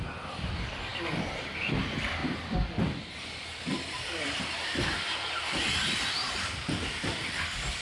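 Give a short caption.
1/10-scale 2wd electric RC buggies with 17.5-turn brushless motors racing on an indoor carpet track. The motors whine up and down with throttle, and there are repeated knocks from landings and contact, under background voices.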